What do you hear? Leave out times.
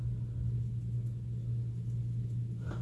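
Light clicks and taps of a clear plastic trading-card toploader being handled.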